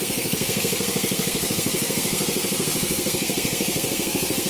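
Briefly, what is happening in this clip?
Band sawmill running steadily, its machinery humming like an engine as the blade saws teak into planks.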